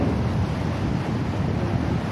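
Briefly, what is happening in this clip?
Steady wind buffeting the microphone over the rush of rough sea water churning around the bridge piers, heard from a moving train.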